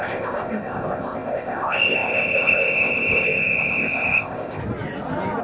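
Referee's whistle blown in one long steady blast of about two and a half seconds, starting about one and a half seconds in, after a tackle ends a kabaddi raid. Crowd chatter and shouting runs underneath.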